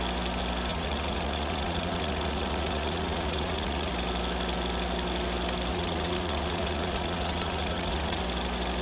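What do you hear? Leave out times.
Steady mechanical hum and hiss of a running film projector, with a few faint clicks and no change in level.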